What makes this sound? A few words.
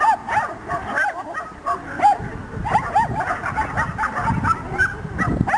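dog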